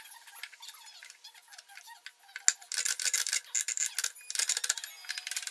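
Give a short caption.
Hands and a screwdriver working on the plastic housing of an IKEA SY sewing machine as it is taken apart: irregular clicks, taps and scraping of the tool, screws and plastic parts.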